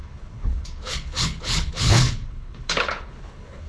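A handful of short scraping strokes of something rubbing against plywood, the loudest about two seconds in.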